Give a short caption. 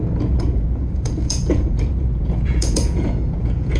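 Scattered light clicks and taps of a 3D-printed plastic windup car being handled while rubber bands are stretched onto its rear wheels.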